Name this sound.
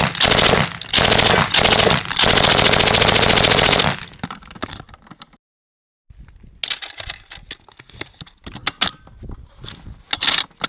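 gunfire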